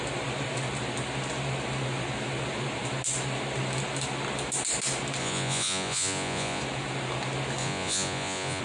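Snow crab leg shells cracking and snapping as they are broken open by hand and bitten: a single crack about three seconds in, a quick run of cracks near the middle, and one more near the end, over a steady low hum.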